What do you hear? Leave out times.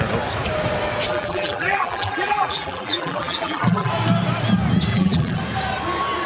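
Live basketball game sound on a hardwood court: a ball dribbling, sneakers squeaking and arena crowd noise.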